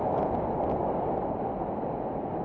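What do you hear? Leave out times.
Yamaha M-Slaz motorcycle ridden at road speed: heavy wind rush on the microphone.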